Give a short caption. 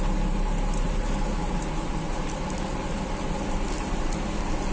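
Steady drone of a Mitsubishi-engined bus heard from inside the cabin as it drives: engine hum and road noise, with a thin steady whine and a few light ticks on top.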